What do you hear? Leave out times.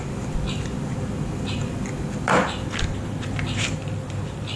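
Scattered sharp clicks and taps of small objects being handled on a table while a cigarette is taken and put to the lips.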